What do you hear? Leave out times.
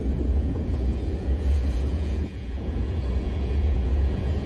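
Freight train tank cars rolling past close by.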